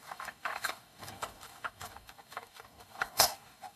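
A plastic multimeter case crackles and creaks in small ticks as it is squeezed and twisted by hand, with two sharper clicks near the end.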